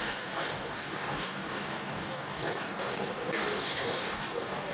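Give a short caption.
Several sharp knocks and clatters from rummaging through parts in search of a bolt.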